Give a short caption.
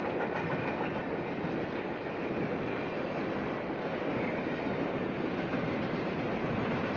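Double-stack intermodal train's container well cars rolling past.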